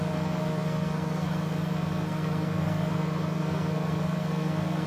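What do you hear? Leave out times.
Steady loud hum of a 10,000-volt fractal burning (Lichtenberg) machine's high-voltage transformer while the current arcs across walnut, sizzling as it burns branching paths into the wood.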